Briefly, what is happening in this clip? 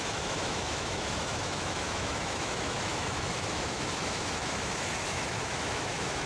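Ocean surf breaking on a rocky shore: a steady rushing noise that does not let up.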